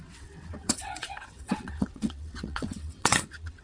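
Handling noise from the aluminium housing of an electric planer being turned over and wiped with a cloth: scattered clicks and knocks, the loudest about three seconds in.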